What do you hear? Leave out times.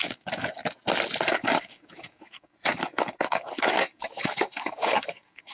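A cardboard trading-card hobby box being handled and opened by hand: irregular bursts of scraping, crunching and tearing of cardboard and wrapping, with a few sharp knocks against the table.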